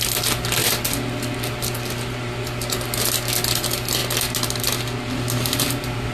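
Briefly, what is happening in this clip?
Plastic wrapping crinkling and crackling as a small package is picked open by hand, in spells of quick clicks, over a steady low hum.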